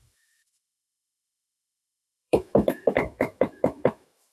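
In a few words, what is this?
brick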